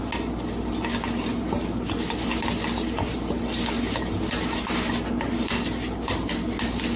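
Metal spoon stirring za'atar and olive oil in a ceramic bowl, with irregular light clinks of the spoon against the bowl. A steady low hum runs underneath.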